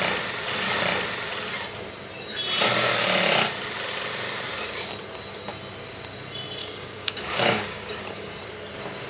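Industrial sewing machine stitching in runs that start and stop as fabric is fed under the needle. The loudest run comes a little over two and a half seconds in, and a short burst follows near the end.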